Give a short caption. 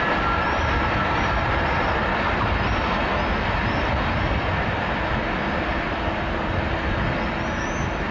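Class 460 electric multiple unit pulling away.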